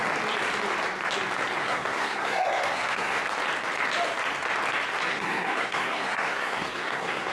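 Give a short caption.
Small audience applauding steadily.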